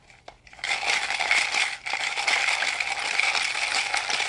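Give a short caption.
Small metal differential parts clinking and rattling against each other and the walls of a plastic jar of solvent as they are stirred with a brush.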